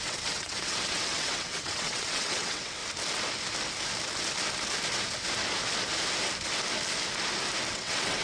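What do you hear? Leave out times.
Torrential rain pelting a vehicle's windshield and roof, heard from inside the car as a steady, dense hiss in a severe thunderstorm.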